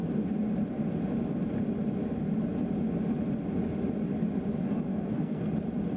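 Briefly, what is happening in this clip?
Steady cabin noise of a Boeing 737-700 taxiing, heard inside the cabin over the wing: the low, even hum of its twin CFM56 engines at taxi power mixed with rumble from the airframe rolling on the taxiway.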